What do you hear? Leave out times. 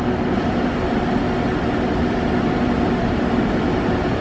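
Steady drone of an underground metro platform's ventilation, with two low humming tones over a hiss.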